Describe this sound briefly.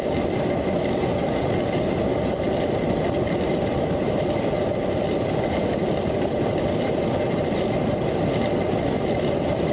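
Steady wind buffeting on the microphone of a bike-mounted camera while an electric bike rides along at speed, mixed with tyre noise on asphalt.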